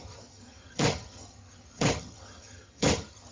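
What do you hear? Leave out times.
Jabs with MMA gloves worn over gel inner gloves landing on a freestanding punch bag.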